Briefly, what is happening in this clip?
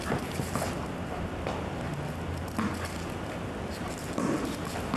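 Scattered light taps and scuffs of footsteps and a dog's paws on stone paving, over a steady tape hiss.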